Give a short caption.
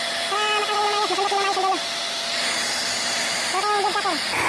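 Handheld hair dryer blowing steadily, heating a vinyl decal to soften its adhesive for peeling.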